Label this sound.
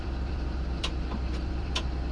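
bulldozer engine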